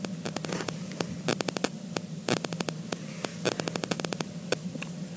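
Apple Pencil tip tapping and ticking on the iPad's glass screen as lines are drawn, faint, in irregular clusters of quick clicks, over a steady low hum.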